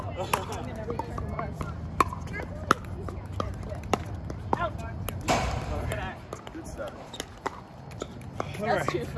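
Pickleball rally: paddles hitting the plastic ball and the ball bouncing on the hard court make a run of sharp pops, several a second apart, over background voices. The pops stop about five and a half seconds in, and talking follows near the end.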